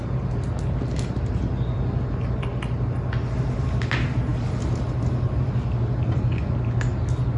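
Calico kitten crunching dry kibble: faint, irregular crisp crunches with one sharper click about halfway through, over a steady low hum.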